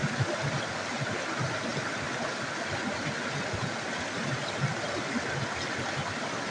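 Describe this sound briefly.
Steady rush of a small stream running over rocks.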